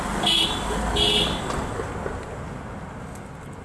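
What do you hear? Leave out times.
Three short vehicle-horn toots in quick succession, over the low rumble of passing traffic. Later come faint clicks of a screwdriver backing out the small screws of a motorcycle's brake fluid reservoir cap.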